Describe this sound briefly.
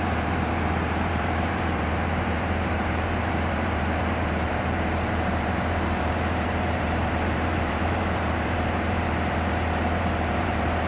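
Light touring aircraft's engine and propeller droning steadily in cruise, heard from inside the cabin, with a strong low hum and a few steady higher tones over the rushing noise.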